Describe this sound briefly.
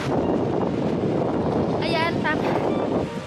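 Wind buffeting the camera microphone: a loud, steady rumbling rush.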